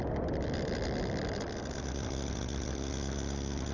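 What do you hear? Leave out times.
Motorcycle engine running at road speed under heavy wind rush over the microphone, the rush loudest for most of the stretch.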